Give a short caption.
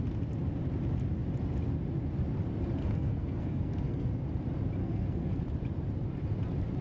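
Cabin noise inside a Boeing 747-400 on its landing roll: a steady, loud, low rumble of the engines and the runway.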